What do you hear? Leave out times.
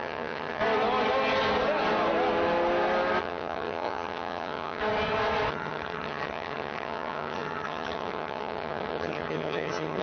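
An engine droning steadily, its pitch slowly rising and falling.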